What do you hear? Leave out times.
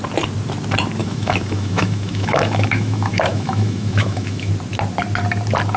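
Close-miked chewing and biting of sauced fried chicken and rice.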